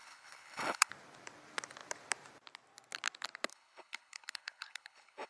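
Irregular sharp ticks and taps of rainwater dripping, over a faint hiss that drops away about two and a half seconds in.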